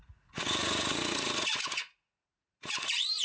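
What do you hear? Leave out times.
Electric starter motor cranking a SEMTO ST-NF2 7cc two-cylinder four-stroke nitro engine through its starter belt, in two short bursts.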